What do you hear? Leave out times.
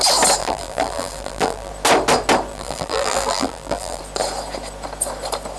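Cardboard headphone box and its plastic wrapping handled and rubbed close to the microphone: irregular rustles, scrapes and small knocks over a steady low hum.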